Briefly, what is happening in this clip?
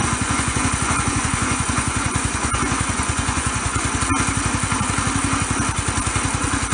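Small gasoline engine running steadily, driving the homemade ski tow rope through its geared-down chain drive.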